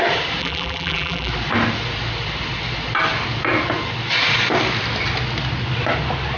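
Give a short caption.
Raw stingray pieces being scraped from an aluminium bowl into a wok of hot curry: a string of separate metal clinks and knocks, about ten in all, as the utensil strikes the bowl and wok. Under them runs a low sizzle from the curry.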